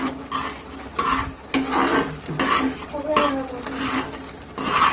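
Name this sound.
stirring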